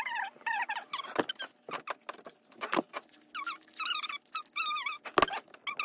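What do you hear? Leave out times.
Adhesive tape pulled off a dispenser roll in repeated squeaky strips, broken by sharp clicks as it is torn off, while paper sheets are pressed down and shifted on fabric.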